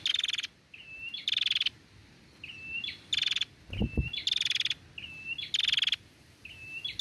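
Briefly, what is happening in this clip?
Female prenjak, a tailorbird, calling over and over.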